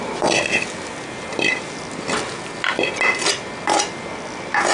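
Metal spatula scraping and tapping against a frying pan and a plate while scooping out cooked mashed-potato mixture. About eight sharp, irregularly spaced scrapes and knocks.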